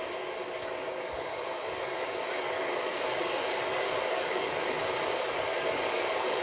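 Steam hissing steadily from a standing 15-inch gauge steam locomotive, growing slightly louder about halfway through.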